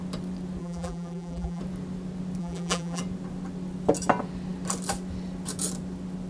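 Scattered clicks and light taps of a metal tool and parts as an airsoft KWA SR10 2GX gearbox shell is opened and its gears and spring are handled. Most of them come in the second half, over a steady low hum.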